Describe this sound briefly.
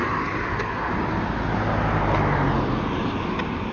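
A motor vehicle passing by.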